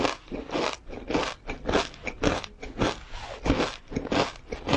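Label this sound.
eating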